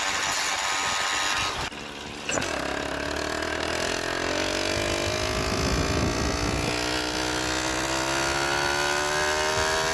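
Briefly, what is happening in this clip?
Small motorized-bicycle engine running at speed.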